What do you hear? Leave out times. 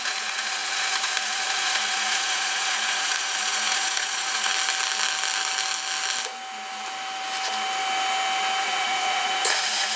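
Wire-feed welding arc crackling steadily as a bead is run on the steel blade of a John Deere 1010E forwarder, with a steady hum underneath.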